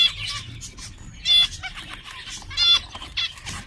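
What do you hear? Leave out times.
A group of zebra finches calling: many short, repeated nasal beeps and chirps overlapping.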